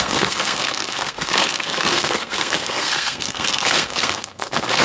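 Crinkly packaging being handled and pulled open: a quick, continuous crackling rustle with a louder burst near the end.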